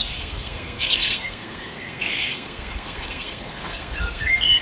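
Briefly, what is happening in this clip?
Several songbirds singing and chirping around the crossing, with a few brief low rumbles in between.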